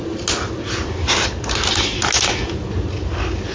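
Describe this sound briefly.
Pages of a hardcover picture book being turned by hand: faint paper rustles and a few soft flicks and taps, over a low steady hum.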